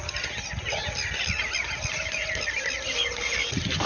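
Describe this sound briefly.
Birds chirping faintly in the open.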